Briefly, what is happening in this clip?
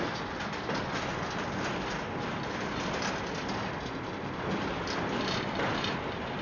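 Passenger train running along the track, heard from on board: a steady rolling rumble with irregular clicks of the wheels over rail joints.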